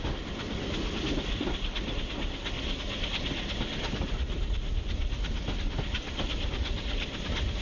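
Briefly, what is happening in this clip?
Ride in a steam-hauled railway coach heard from an open window: the wheels clatter steadily over the rail joints under a continuous rush of wind, with no marked change throughout.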